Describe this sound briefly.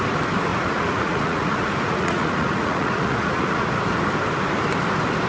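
Steady, even background noise filling the hall, with faint sharp clicks now and then, about a dozen in all: badminton rackets striking the shuttlecock during a doubles rally.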